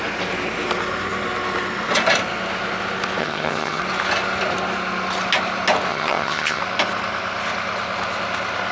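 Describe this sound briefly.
Truck-mounted borewell drilling rig running steadily, a machine hum with a steady whine, broken by a dozen or so short sharp knocks.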